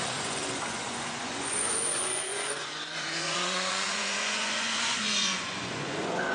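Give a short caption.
Nissan GT-R's twin-turbo V6 accelerating hard away, its note climbing and dropping back at each upshift.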